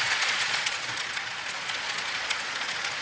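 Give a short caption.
HO scale model freight cars rolling along the layout track: a steady metallic rolling rush with rapid small clicks from the wheels on the rails and joints.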